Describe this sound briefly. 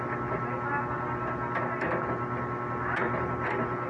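A few light metallic clicks of a screwdriver working the rear screws of a Dell desktop tower's steel case, over a steady electrical hum.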